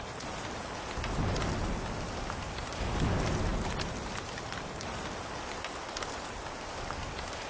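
Steady rain falling and pattering on a surface, with many small drop ticks and two low rumbles, about a second in and about three seconds in.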